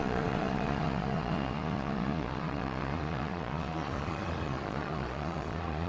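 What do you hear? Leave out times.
Twin rear-mounted Rolls-Royce AE 3007 turbofans of an Embraer 145-family jet running at taxi power as the aircraft rolls past.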